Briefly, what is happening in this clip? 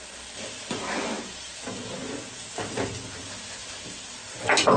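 Knife and fork working on a plate as a grilled sausage is cut: scattered clicks and taps of cutlery.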